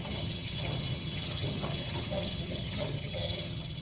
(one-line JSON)
{"title": "Gravesend Marina, UK - Boat Lift at Gravesend Marina", "date": "2021-06-12 17:00:00", "description": "Sailing boat hoist lifting boats from River Thames into Gravesend Sailing Club at low tide.", "latitude": "51.44", "longitude": "0.38", "altitude": "4", "timezone": "Europe/London"}